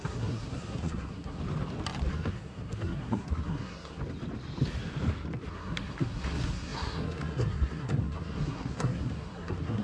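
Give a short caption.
Wind buffeting the microphone in an uneven low rumble, over water sloshing and splashing against a pedal boat as it is pedalled along.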